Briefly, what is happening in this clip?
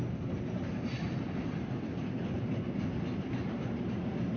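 A freight train's wagons, covered wagons and tank wagons, running past close by at speed.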